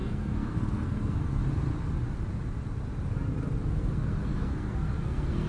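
Steady low rumble of slow, stop-and-go road traffic heard from a motorcycle: the rider's own stock-exhaust motorcycle and the cars, trucks and scooters around it, all creeping at low speed.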